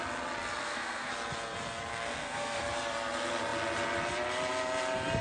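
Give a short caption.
Paramotor engine and propeller running steadily.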